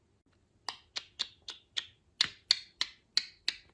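A rapid series of about eleven sharp clicks, roughly three to four a second, starting about a second in.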